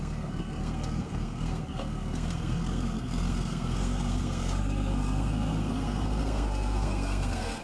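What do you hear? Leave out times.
JCB backhoe loader's diesel engine running while the machine works.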